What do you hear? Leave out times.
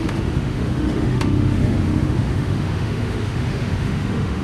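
Steady low rumble of road traffic passing the roadside stall, with a few light clicks from the scoop working in the bowl.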